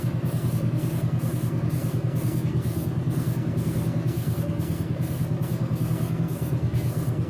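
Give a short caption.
Air compressor running steadily with a low hum, feeding a gravity-feed spray gun that is spraying silver metallic base coat; the gun's air hiss comes as a fast pulsing hiss through parts of the spraying.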